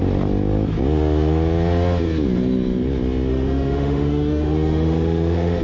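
KTM motorcycle engine pulling away under acceleration. Its pitch climbs, then drops at gear changes about a second in, a little after two seconds and again near the end.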